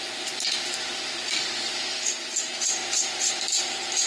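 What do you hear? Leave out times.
Hand ratchet wrench clicking in short strokes as rocker-arm fasteners come off the cylinder head of a small engine.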